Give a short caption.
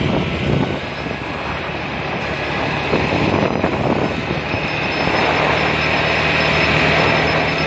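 Motorcycle engine running steadily at cruising speed, with wind rushing over the microphone on the moving bike.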